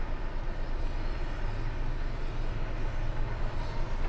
Steinbruch Steeden, Deutschland - lime stone quarry ambience
lime stone quarry ambience
(Sony PCM D50, Primo EM272)